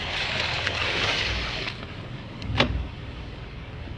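Small fishing boat at sea: a noisy rush of water and wind for about two seconds over a low, steady rumble, then one sharp knock near the middle, after which it goes quieter.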